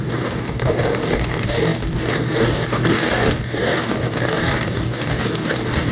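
Plastic cake-mix bag crinkling as dry devil's food cake mix is poured and shaken out of it into a stainless steel mixing bowl: a continuous fine rustle of small clicks, busiest about halfway through.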